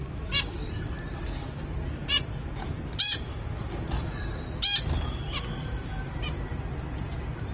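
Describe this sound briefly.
Budgerigars giving short, sharp, high squawking calls.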